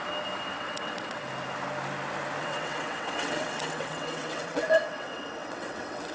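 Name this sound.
streetcar wheels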